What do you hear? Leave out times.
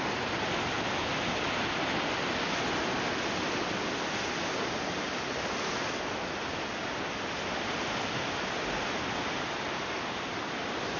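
Heavy storm surf breaking and churning against a rocky shore, a steady, loud rush of water.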